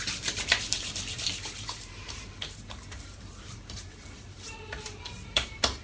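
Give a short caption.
Hands rubbing aftershave balm into freshly shaved skin of the face and neck, a soft skin-on-skin rubbing.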